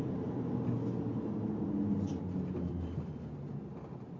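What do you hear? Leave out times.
A mid-size city bus's diesel engine and drivetrain heard from inside the cabin while driving, the engine note shifting as it pulls and changes gear.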